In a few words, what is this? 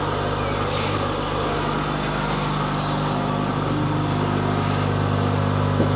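coffee machine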